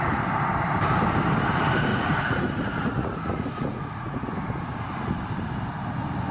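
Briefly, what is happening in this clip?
Twin rear-mounted turbofan engines of a Canadair Challenger business jet at taxi power as it rolls past.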